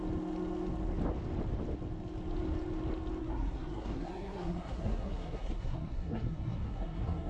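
Ariel Rider Grizzly e-bike riding through pouring rain: a steady hum from its electric hub motor fades in the middle and returns near the end. Under it are wind noise on the microphone and the tyres hissing on the wet road.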